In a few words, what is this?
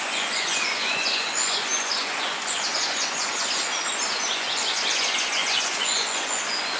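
stream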